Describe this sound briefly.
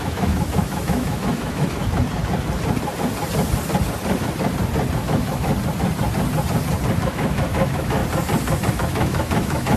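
Steamboat's engine running steadily with a rapid, even beat.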